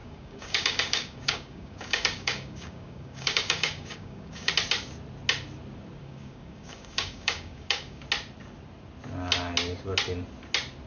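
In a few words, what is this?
printer ribbon spool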